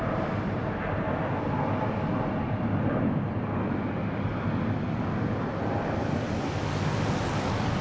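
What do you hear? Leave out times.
Jet engines of a taxiing Airbus A300 freighter run at a steady low hum.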